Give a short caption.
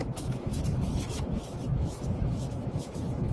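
Magic: The Gathering cards sliding and flicking against one another as hands sort through two fanned stacks. A faint run of quick, irregular card clicks and rubs.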